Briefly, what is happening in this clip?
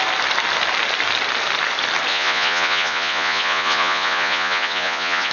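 Large audience applauding steadily, a dense unbroken clatter of many hands clapping.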